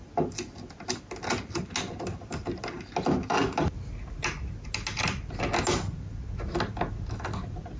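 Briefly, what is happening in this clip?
Irregular light clicks and ticks from hands handling a bundle of thin wires and a plastic mains inlet bracket.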